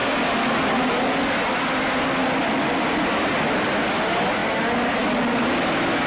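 A pack of four-cylinder midget race car engines running hard on a dirt track, their pitch rising and falling as the cars accelerate through the turns.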